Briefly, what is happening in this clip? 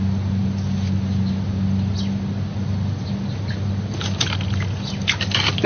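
A fish striking and being yanked out of a weedy ditch: rustling.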